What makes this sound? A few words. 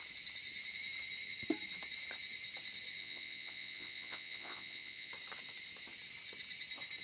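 insects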